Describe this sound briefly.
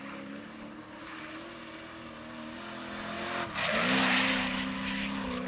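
Drift car engine at high revs, its pitch rising and falling as the throttle is worked through the slide, with the tyres squealing.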